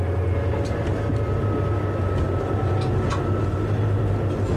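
Diesel engine of a DSB MK shunting locomotive running steadily, heard from inside the cab as it rolls slowly along the track. A few light clicks and a faint thin whine come through over the engine hum.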